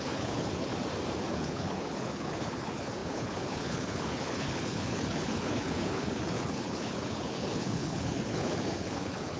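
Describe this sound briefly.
Small Gulf of Mexico waves breaking and washing up the sand at the water's edge.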